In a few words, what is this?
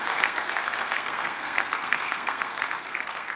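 applause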